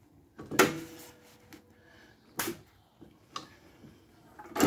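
A few short knocks and clicks as fabric is set in place at a PFAFF 2545 industrial sewing machine. Near the end the machine starts up with a louder, dense mechanical noise that has a fine, even rhythm.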